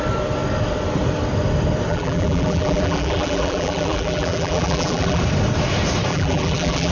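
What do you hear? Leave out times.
Airbus A320-200 jet engines running as the airliner moves along the runway: a steady multi-tone whine.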